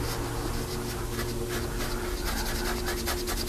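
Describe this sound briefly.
Watercolour brush stroking and dabbing on paper: a few light strokes.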